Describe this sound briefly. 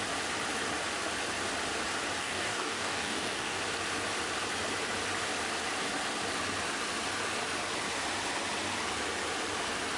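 Gold-mining trommel running: a steady rush of water spraying out of the rotating perforated drum into the sluice box, with the trommel's drive machinery running underneath.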